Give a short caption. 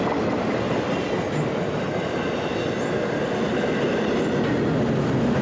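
Double-stack intermodal freight cars rolling past at speed.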